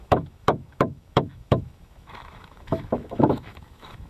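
A quick run of five sharp knocks on a small fishing boat's hull, about three a second, while a gill net is hauled aboard, then a looser cluster of knocks near the end.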